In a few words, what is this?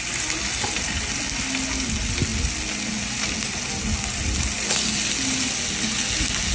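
frying food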